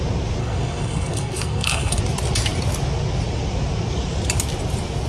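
A few small, sharp clicks from hands handling small paper craft pieces at a desk: two about one and a half seconds in and a few fainter ones later, over a low steady background hum.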